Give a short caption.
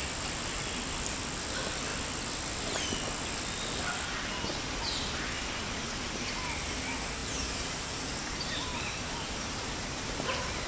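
Insects calling in one steady, high-pitched tone.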